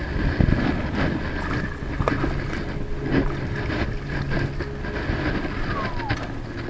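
Scattered knocks, clicks and rattles of gear and a landing net against a plastic sit-on-top kayak as a peacock bass is netted and lifted aboard, over a steady low rumble.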